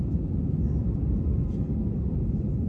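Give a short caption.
Inside the cabin of an Airbus A320 climbing out after takeoff: the steady low rumble of the jet engines and rushing air, even in level throughout.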